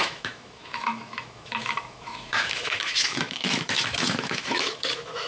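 Hard plastic shaker bottle being handled and its screw-on lid twisted off: scattered clicks and clatter, busier in the second half.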